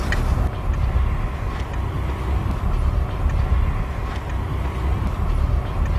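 Steady low rumble with a light hiss: outdoor background noise with no distinct events.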